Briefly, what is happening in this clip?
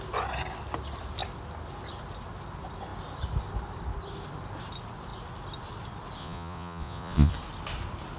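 Irish setter puppies playing rough with each other, giving a few brief soft whimpers and yips.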